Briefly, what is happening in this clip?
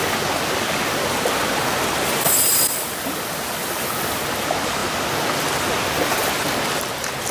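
Steady rush of flowing stream water.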